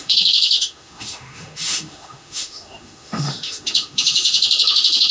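Caged prenjak alang-alang, a prinia, singing its rapid, evenly pulsed high trill ("ngebren"). A short burst comes about a third of a second in, then a long unbroken trill starts about four seconds in.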